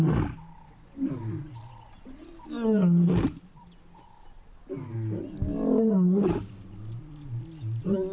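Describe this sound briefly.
Male lion roaring: a long bout of a dozen or more deep calls. The early calls are longer and run together.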